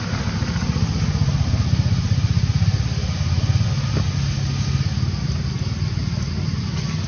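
Motorcycle engine passing by, growing louder to a peak midway and then fading.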